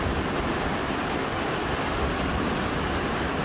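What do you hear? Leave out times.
Heavy tropical rain pouring down in a downpour: a loud, steady rushing hiss of rain with no letup.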